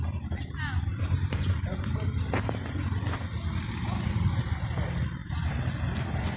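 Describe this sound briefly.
Birds chirping over and over in short, quick, falling calls, above a steady low rumble.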